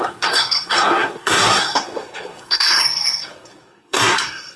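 Glass bottles knocking and clinking against each other and a hard surface, a few sharp separate strikes, some ringing briefly, as bottles are handled behind a bar counter.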